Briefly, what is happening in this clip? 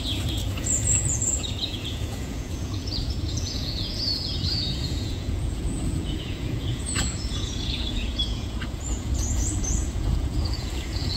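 Scattered bird chirps over a steady low rumble of wind on the microphone.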